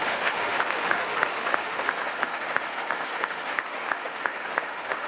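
Large audience applauding steadily: many hands clapping at once.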